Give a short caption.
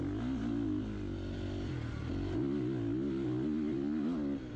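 Motocross bike engine running hard, heard from the onboard camera, its pitch climbing and dropping again and again as the rider accelerates down the straights and rolls off the throttle for the corners.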